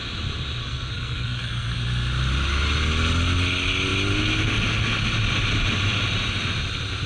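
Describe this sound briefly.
Kawasaki ZRX1200's inline-four engine running on the move, its pitch rising several times as the bike accelerates, over steady wind rush on the microphone.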